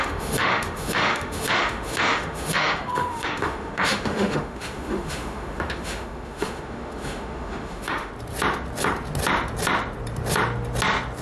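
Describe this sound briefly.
Kitchen knife chopping carrot and onion on a cutting board.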